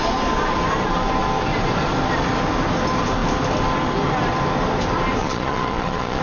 Is this a livestock trailer ? No no no ! This is a normal train on saturday, where scouts are playing loudly !